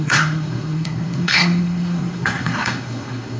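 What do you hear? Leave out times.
Abalone shells being set down on a ceramic plate.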